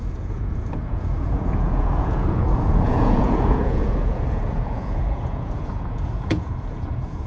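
Motor-vehicle traffic noise: a steady low engine rumble, with a vehicle passing that swells and fades about two and a half to four and a half seconds in. A single sharp click sounds about six and a half seconds in.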